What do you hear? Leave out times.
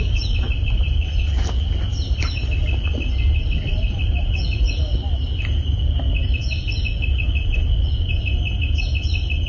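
Insects trilling steadily at a high pitch.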